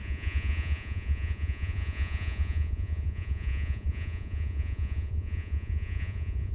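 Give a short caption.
A car driving slowly, its engine running low under a heavy rumble of wind buffeting the car-mounted camera's microphone.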